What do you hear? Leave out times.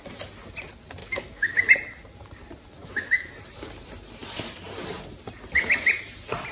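Waterfowl chicks peeping softly.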